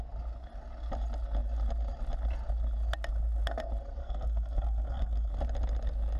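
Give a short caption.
Mountain bike riding downhill on a dirt and gravel trail, heard from a camera on the bike: wind buffeting the microphone in a heavy low rumble, tyre noise, and the bike rattling and clicking over stones and bumps.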